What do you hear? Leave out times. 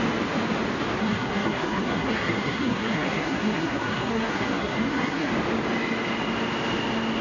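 New York City subway E train pulling into an underground station and slowing to a stop.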